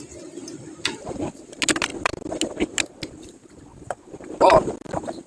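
Scattered small clicks and ticks from a spinning rod and reel being handled while the line is rigged, with one louder handling noise about three-quarters through.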